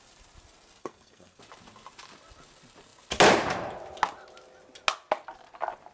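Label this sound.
bottle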